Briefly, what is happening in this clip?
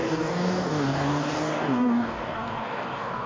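Several sports cars, Nissan GT-Rs among them, accelerating hard away one after another. Their engine notes rise in pitch through the gears and dip at each upshift.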